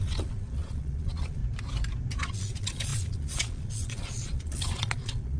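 Scissors cutting through paper pattern: a run of faint, irregular snips and paper crackle, stopping shortly before the end, over a steady low room hum.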